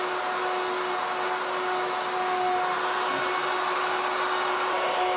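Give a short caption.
Router motor on a CNC Shark running steadily at high speed with a constant whine and hiss as its bit begins carving into the wooden sign board.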